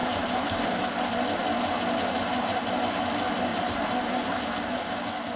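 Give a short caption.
SIEG SC4 mini lathe running, its motor and gear train making a steady hum and whirr.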